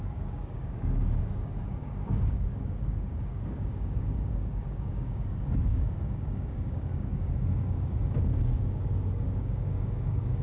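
Steady road and engine rumble heard inside a car's cabin travelling at expressway speed, with a few brief thumps.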